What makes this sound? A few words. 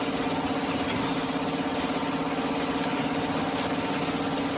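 packing machine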